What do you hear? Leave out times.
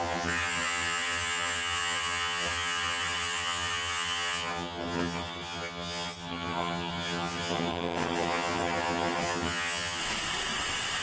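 Factory machinery running with a steady hissing drone.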